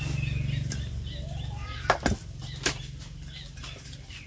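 A metal serving tray and tongs knocking against a wooden chopping board as the tray is moved onto it: a few sharp knocks, two close together about two seconds in and another just after, over a steady low hum.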